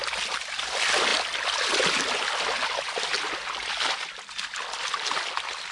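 Shallow muddy water sloshing and splashing, a continuous irregular patter of small splashes, fading a little near the end.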